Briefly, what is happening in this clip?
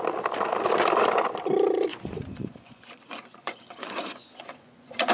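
Plastic rattling and clicking of a toy skip-loader truck's lifting arms, chains and skip container as the container is swung back down onto the truck bed.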